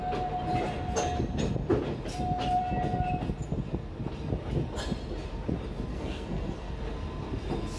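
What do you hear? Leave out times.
Narrow-gauge Alishan Forest Railway train rolling slowly through a rail yard, heard from inside the carriage: a steady rumble with wheels clacking over rail joints and points.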